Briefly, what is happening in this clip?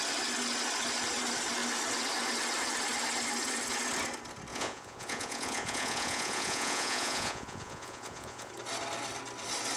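A few light knocks.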